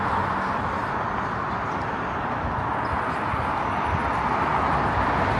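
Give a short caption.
Road traffic: a steady wash of passing cars.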